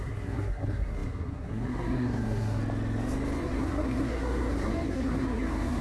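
Yamaha Ténéré 700's parallel-twin engine running steadily as the bike rides a rocky dirt track. The engine note settles to an even pitch about one and a half seconds in, with a few light knocks over it.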